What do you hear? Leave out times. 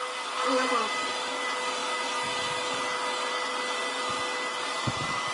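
Handheld hair dryer running steadily: an even rush of air with a constant whine.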